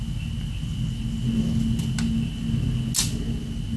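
Small scissors cutting a paper flower sticker: a couple of faint snips about two seconds in and one sharper click just after three seconds, over a low steady hum.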